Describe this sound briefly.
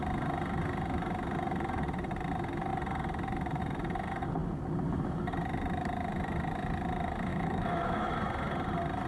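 Steady, loud city street noise with a low rumble, as picked up by a moving bike-mounted camera.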